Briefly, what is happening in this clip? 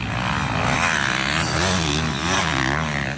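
Small four-stroke pit bike engine racing on a dirt track, its pitch rising and falling again and again as the rider works the throttle and gears.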